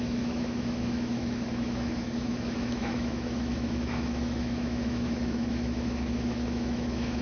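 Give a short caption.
Steady machine hum, one even tone over a low rumble, like a fan or room appliance running, with a few faint light ticks from the work on the table.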